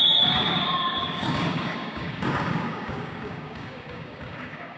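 Referee's whistle blown in one steady blast of about two seconds, followed by a volleyball thud about two and a half seconds in, over players' voices in the hall.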